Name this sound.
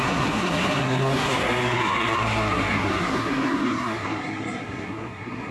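cat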